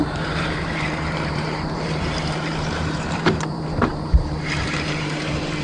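Boat motor running steadily as a low hum, with water splashing and trickling. A few knocks around the middle, the loudest a dull thump about four and a half seconds in.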